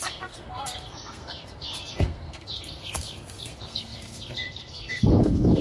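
Songbirds chirping outdoors, with a sharp tap about one and a half seconds in and a lighter one a second later. A loud rush of noise comes in near the end.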